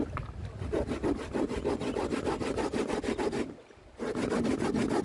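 Fast rhythmic rasping strokes, about seven a second, like something being grated or sawn by hand; they stop for about half a second about three and a half seconds in, then start again.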